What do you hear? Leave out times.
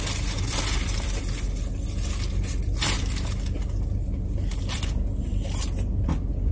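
Clear plastic cracker wrapper crinkling and rustling in several bursts.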